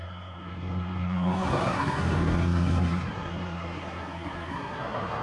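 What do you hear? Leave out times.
A car passing by.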